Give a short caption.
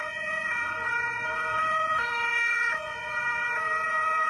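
Italian police cars' two-tone sirens alternating steadily between a high and a low note.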